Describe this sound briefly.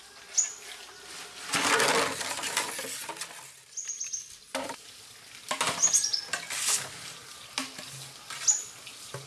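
A green bamboo pole being sawn through by hand with a blade, in several bouts of quick back-and-forth strokes with pauses between.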